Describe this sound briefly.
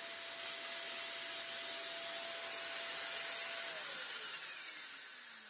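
Shark Speed Lift-Away NV680 upright vacuum cleaner's suction motor running with a steady whine and rushing air hiss. The brush roll is not turning.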